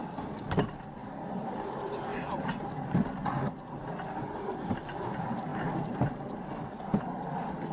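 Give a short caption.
Weighted sled dragged across a concrete driveway.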